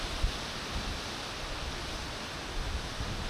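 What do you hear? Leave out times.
Wind blowing on the microphone.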